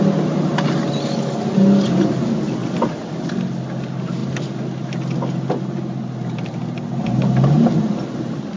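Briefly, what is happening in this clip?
Off-road vehicle's engine running under load on a rough dirt trail, heard from on board. The revs rise and fall several times as the driver works the throttle over the bumps and up the slope.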